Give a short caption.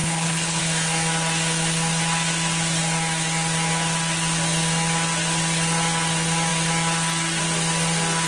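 Mirka electric random orbital sander sanding a pine board with an 80-grit mesh disc.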